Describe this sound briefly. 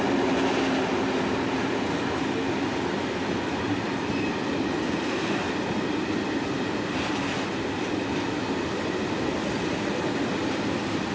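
A long freight train of open-top steel wagons passing close by.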